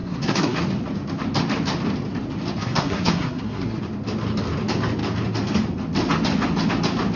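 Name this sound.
truck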